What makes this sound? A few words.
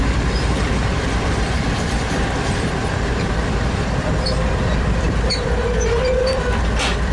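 diesel locomotive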